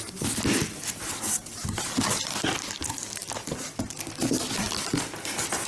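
Cardboard box flaps being folded open and plastic bubble wrap crinkling as hands handle it: irregular rustles and crackles, loudest about half a second in.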